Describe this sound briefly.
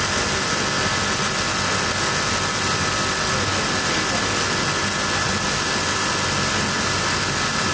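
Brother twin-needle lockstitch sewing machine running steadily as it topstitches a fabric band.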